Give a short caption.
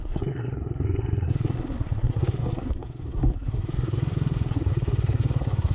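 Quad bike (ATV) engine running steadily while riding across sand, with a few brief knocks.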